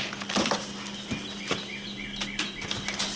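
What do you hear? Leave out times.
Cardboard box being slit open along its taped seam with a knife and its flaps pulled back: a run of irregular scrapes, crackles and crinkles.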